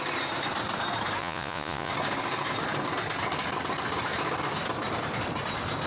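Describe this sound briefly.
Dahlonega Mine Train roller coaster train running on its steel track, a steady rumble and clatter of wheels and cars.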